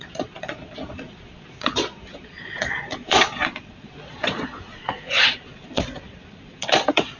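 Computer keyboard keystrokes and mouse clicks: a string of separate, irregularly spaced clacks, with the loudest about three and five and a half seconds in.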